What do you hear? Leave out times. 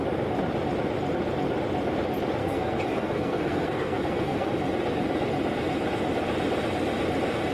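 Standing steam locomotive giving off a steady hiss of steam.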